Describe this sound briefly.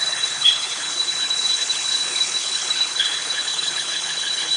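Tropical forest insect chorus of cicadas and crickets.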